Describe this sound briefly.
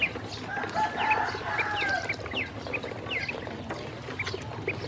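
Ducklings peeping constantly, a rapid stream of short, high, falling chirps.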